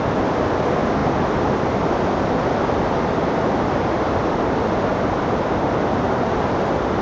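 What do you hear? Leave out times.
Whitewater rapids of the Pemigewasset River, swollen with floodwater, rushing over rocks in a steady, loud, unbroken wash.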